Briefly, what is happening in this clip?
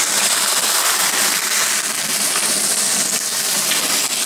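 Oiled salmon steaks frying on a preheated ridged grill pan.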